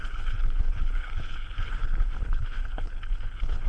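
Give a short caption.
Mountain bike riding down forest singletrack, heard through a bike- or helmet-mounted action camera: steady wind noise on the microphone over the rumble of tyres on dirt, with scattered knocks and rattles as the bike goes over roots and rocks.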